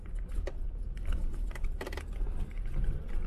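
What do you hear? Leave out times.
Jeep Wrangler driving off-road: a steady low engine drone over a heavy rumble, with frequent short knocks and rattles.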